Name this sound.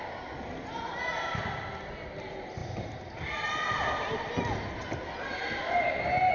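volleyball game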